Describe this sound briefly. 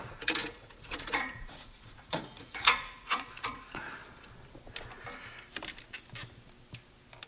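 Irregular clicks, taps and scrapes of a borescope inspection camera's cable being worked past the exhaust header into an engine's spark plug hole.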